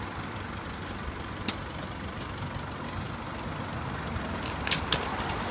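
Toyota Land Cruiser 90 engine idling steadily, with a few sharp clicks, two of them in quick succession about four and a half seconds in.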